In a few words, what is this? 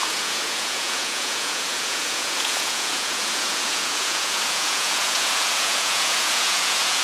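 creek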